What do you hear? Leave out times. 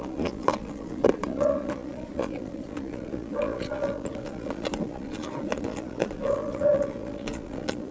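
Close-miked eating of biryani by hand: chewing with wet mouth clicks and smacks, and fingers mixing rice on a plate.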